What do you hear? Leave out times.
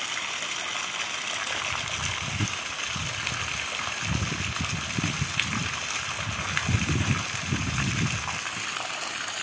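Steady trickle of running water feeding the pond.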